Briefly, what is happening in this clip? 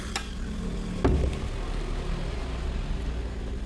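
Fizzy soft drink poured from a plastic bottle into a glass mason-jar mug, its pitch rising as the jar fills, over the hiss of carbonation.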